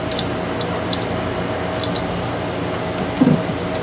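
Spoon pressing soft ground-meat stuffing into a bell pepper: a low steady hum with faint scattered ticks, then one short, dull, squishy thud about three and a half seconds in.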